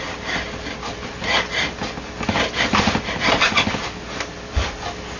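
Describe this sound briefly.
Serrated bread knife sawing through the hard crust of a loaf of Irish soda bread, a series of short scratchy strokes that come in a few bursts.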